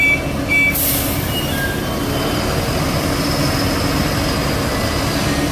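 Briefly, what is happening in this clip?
Flatbed truck's diesel engine running as it reverses, with its reversing alarm beeping in a steady repeating pattern.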